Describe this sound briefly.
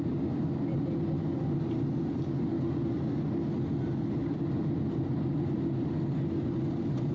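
Steady cabin noise of an airliner on approach to land: an even, low rumble of jet engines and rushing air heard from a window seat inside the cabin.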